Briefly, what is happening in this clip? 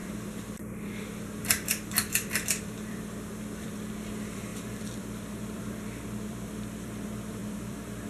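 Encon Casanova ceiling fan running with a steady motor hum.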